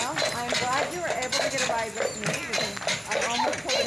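Carriage horse's hooves clip-clopping on the road in a brisk, even walking rhythm of about three strikes a second. The horse is walking fast, not yet calmed down.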